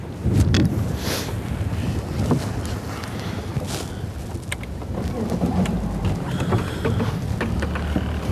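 Wind buffeting the microphone in an open fishing boat, a steady low rumble with a few sharp knocks and rustles of gear and clothing.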